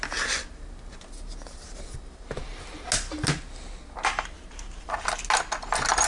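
Workbench handling noises: sharp clicks and knocks as the opened MacBook Air is turned over and laid down, then a rustle with clicks near the end as small screws are picked out of a plastic parts tray.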